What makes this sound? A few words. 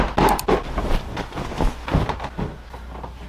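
knocks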